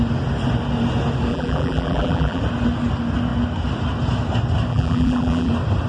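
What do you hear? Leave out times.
Double-stack intermodal well cars rolling past: a steady rumble of steel wheels on rail, with a faint low hum that comes and goes. Wind buffets the microphone.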